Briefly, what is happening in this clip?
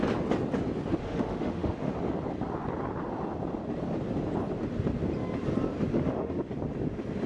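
Steady rumble and clatter of a train's wheels running on the rails, heard from aboard the moving train.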